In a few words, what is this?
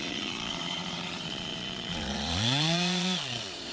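chainsaw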